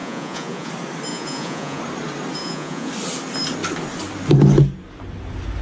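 Power supply tester giving several short high beeps, the sign that the PC's power supply is delivering power. About four and a half seconds in comes a loud short clatter.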